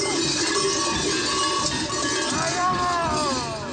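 Dense, continuous clanging of many large cowbells worn by traditional Sardinian carnival masks. About two and a half seconds in, a man's voice calls out in a long falling cry over the bells.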